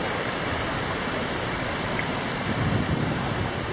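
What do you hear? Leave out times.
Steady rushing of a rocky mountain river's white water, an even, unbroken wash of noise.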